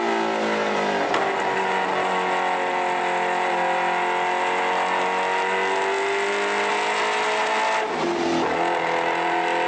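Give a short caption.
Kawasaki Ninja H2R's supercharged inline-four running under load on a dyno.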